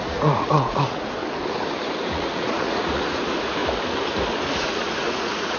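Steady rushing of a fast mountain river's whitewater rapids over rocks. About half a second in, a person makes a few short vocal sounds.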